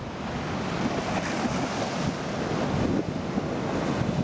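Storm surf: rough sea surging and breaking against a stone harbour wall and pouring over it, a steady loud rush of water with wind buffeting the microphone.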